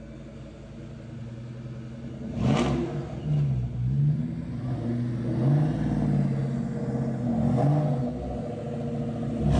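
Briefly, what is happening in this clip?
Ford Mustang SVT Cobra V8 running and being revved in repeated rises and falls, with two sharp cracks among the revs.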